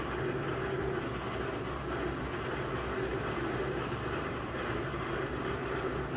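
Tyre bead removal machine running, its motor-driven, gear-driven rollers pulling a tyre's sidewall through, a steady mechanical running noise with a low hum.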